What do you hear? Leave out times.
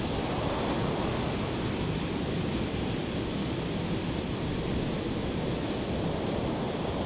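Ocean surf on a sandy beach.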